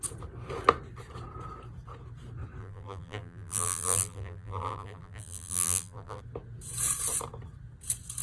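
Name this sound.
servo motor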